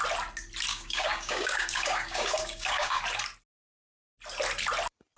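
Water splashing and gurgling in uneven spurts, which stops about three and a half seconds in and returns briefly. Near the end a different, pitched sound with a wavering pitch begins.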